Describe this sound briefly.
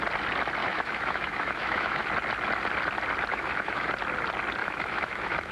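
A large outdoor crowd applauding steadily.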